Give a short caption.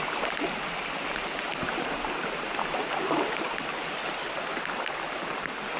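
Steady rush of a shallow rocky creek under falling rain, with scattered sharp ticks.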